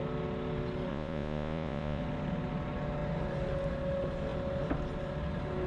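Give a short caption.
Mini excavator's diesel engine running steadily under hydraulic load while digging.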